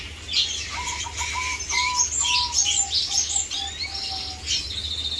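Several caged birds chirping and twittering: quick high chirps, a run of about ten lower whistled notes that step down slightly in pitch, and a fast buzzy trill near the end. A low steady hum runs underneath.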